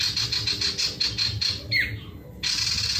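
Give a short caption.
Caged male common iora (sirtu) singing.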